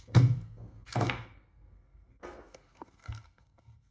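Two loud thuds with short ringing tails, followed by several fainter knocks.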